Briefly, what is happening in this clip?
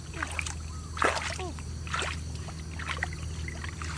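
Feet wading and sloshing through shallow muddy water, with scattered sharp splashes and knocks over a low steady rumble like wind on the microphone. A few short high-pitched calls break in now and then.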